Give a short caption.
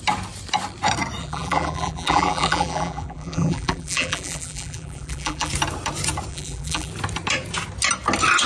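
A socket ratchet on a long extension clicking, with metal knocks of the extension against the underbody, as a starter mounting bolt is threaded in and run down.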